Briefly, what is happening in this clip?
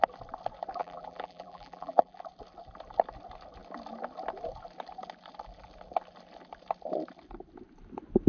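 Muffled underwater sound picked up by a snorkeler's camera: water gurgling, with many sharp clicks and crackles scattered throughout.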